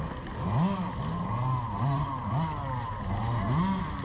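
Dirt bike motor revving up and down in quick swells, about five rises and falls in pitch, as the bike is pushed through deep mud.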